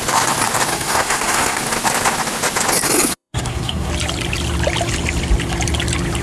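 A cat digging in a litter tray, its paws scraping and scattering granular litter in a rapid run of small scratchy clicks that stops suddenly a little under three and a half seconds in. After a brief gap there is a quieter steady low hum with a few faint clicks.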